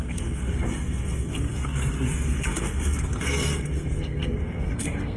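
Steady low rumble of a car heard from inside the cabin, with a few faint rustles near the middle.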